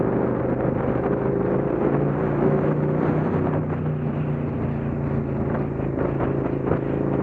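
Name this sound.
motorcycle engine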